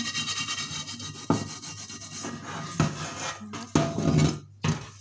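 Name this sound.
scrubbing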